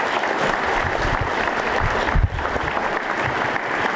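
Audience applauding, breaking out suddenly and keeping up steadily.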